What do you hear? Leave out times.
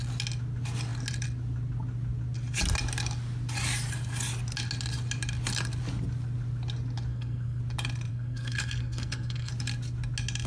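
Scattered light clicks, taps and scrapes of a thin plastic stick knocking and sliding on a tile floor and against a door while a cat bats at it from under the door, over a steady low hum.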